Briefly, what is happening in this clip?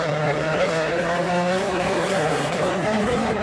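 A saloon race car's engine at full racing pace, heard from inside the car: the note climbs through the revs and drops back again and again with gear changes.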